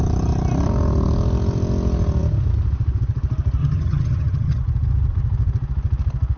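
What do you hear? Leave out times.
Enduro motorcycle engine running under riding, its pitch rising and falling as the throttle changes.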